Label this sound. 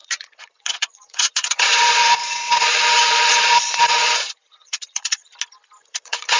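table saw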